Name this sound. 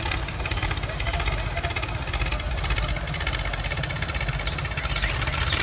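tractor engine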